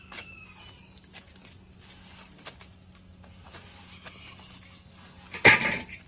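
Small knocks and scuffs as a heavy log is handled, then one loud thud about five seconds in as the forked tree-trunk section is dropped onto a metal wheelbarrow.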